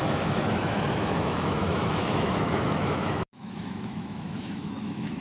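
Jaswant combine harvester running as it cuts paddy: a steady, dense engine and machinery noise. It breaks off suddenly about three seconds in and comes back quieter.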